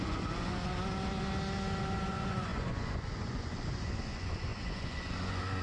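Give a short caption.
Rotax Max 125 cc two-stroke kart engine heard from on board, revving up along the straights and dropping off into the corners, over and over through the lap.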